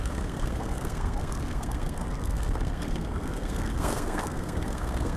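Water pouring and trickling as a bait bucket's water is partly changed at the river's edge. Two brief louder sloshes come in the second half.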